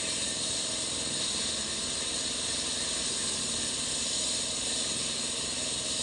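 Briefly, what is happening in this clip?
Diesel-engined concrete cutter running steadily.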